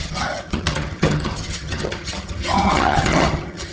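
Dull thumps and scuffing of someone stepping onto a shower tray and working at its drain, with a heavy low thud about a second in.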